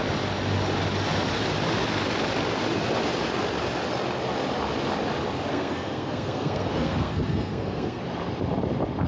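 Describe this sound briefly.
Firefighting helicopter flying overhead.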